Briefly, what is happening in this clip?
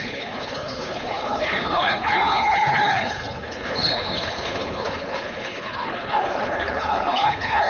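A basketball bouncing on a gym floor during live play, mixed with players' shouts and voices, all ringing in a large echoing gym.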